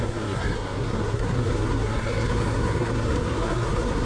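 Motorcycle engine running steadily as the bike rides along at an even speed, a constant low hum with wind and road noise on the microphone.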